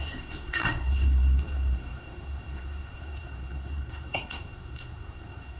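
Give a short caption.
A handful of sharp clicks and knocks from an oil bottle being handled and opened over a nonstick frying pan.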